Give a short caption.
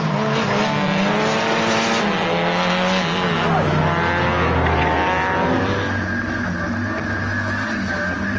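Tuned 1.4-litre turbo four-cylinder engine of a Renault 5 GT Turbo at racing speed, heard inside the stripped cabin as a steady engine drone whose pitch wavers.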